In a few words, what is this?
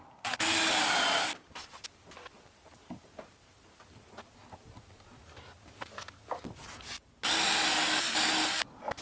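drill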